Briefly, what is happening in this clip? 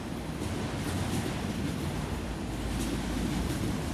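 Freight train of autorack cars rolling past, its steel wheels running on the rails: a steady rumble with scattered clacks.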